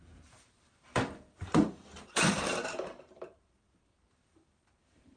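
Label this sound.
knocking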